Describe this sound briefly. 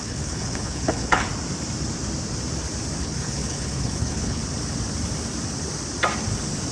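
Outdoor ambience.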